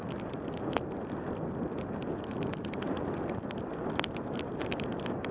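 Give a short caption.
Steady rush of wind on the microphone and bicycle tyres on a wet road while riding in rain, with frequent small sharp ticks throughout.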